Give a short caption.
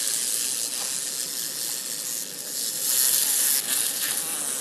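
A large fly buzzing in fits and starts as it struggles against a small spider, over a steady background hiss.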